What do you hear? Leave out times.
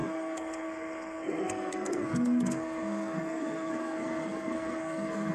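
ELEGOO Neptune 2S FDM 3D printer printing: a steady hum with several short pitched whines, rising and falling, as the stepper motors drive the print head through its moves, and a few light clicks.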